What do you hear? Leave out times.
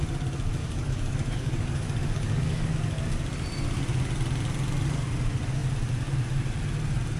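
Street traffic on a wet road in the rain: vehicle engines running with a steady low hum, over an even hiss of rain and tyres on wet pavement.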